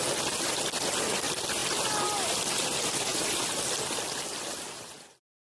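Steady rushing of a flowing river or stream, with a few faint, short bird chirps. It fades out over about a second and a half and then cuts to silence.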